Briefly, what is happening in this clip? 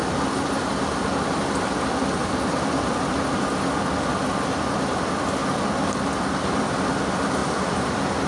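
Wirtgen W 210 i cold milling machine's large diesel engine running steadily at a constant speed, a loud hum with a low steady tone.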